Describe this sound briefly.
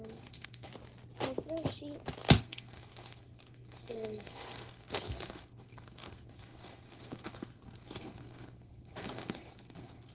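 Plastic bags and clothes crinkling and rustling as they are handled and packed. Two sharp knocks stand out.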